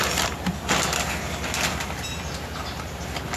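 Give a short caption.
Plastic parts bag and paper wrapping crinkling and rustling in irregular bursts as they are handled and pulled apart.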